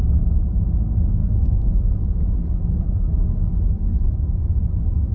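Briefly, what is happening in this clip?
A car driving, a steady low rumble of engine and road noise.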